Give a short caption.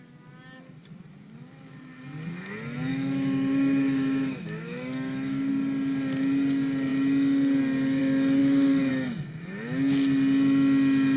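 Polaris RMK two-stroke snowmobile engine, running steadily at part throttle.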